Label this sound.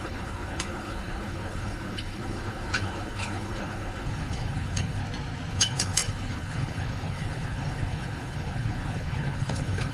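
kitchen fan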